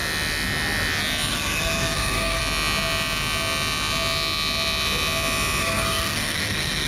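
Cordless electric pet clipper running steadily with a buzzing motor whine as it shaves the fur on a dog's belly.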